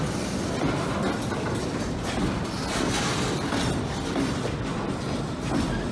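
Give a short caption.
Empty autorack freight cars rolling past at close range: steady rumble of steel wheels on rail, with sharp clicks and knocks coming at irregular intervals.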